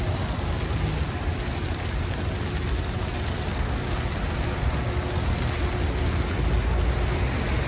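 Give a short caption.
Snowy city street ambience.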